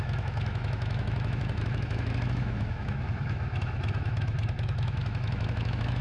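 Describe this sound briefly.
Motorcycle engine running steadily while being ridden.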